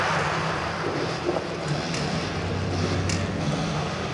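Stadium crowd noise and cheering at the start of a hurdles race, with the echo of the starting gun dying away in the first second. A low steady hum runs underneath, and a few faint clicks come from about one and a half seconds in.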